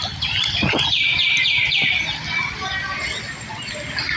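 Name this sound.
rooster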